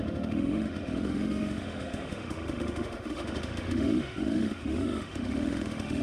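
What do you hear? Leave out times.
Husqvarna dirt bike engine running as it is ridden along a narrow, rough trail, its revs rising and falling with the throttle, with a few brief dips where the throttle is rolled off.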